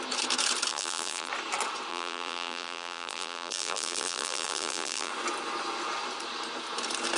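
Metal binder clips clinking and clicking as they are handled and clamped onto a stack of leather wallet pieces, in three short clusters of rapid clicks.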